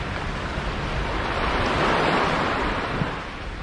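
Steady rush of wind and sea water around a sailboat, swelling about two seconds in and easing off near the end.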